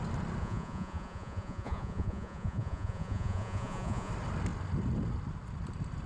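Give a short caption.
Wind buffeting the microphone and road noise from a motorbike ride, a steady low rumble that rises and falls.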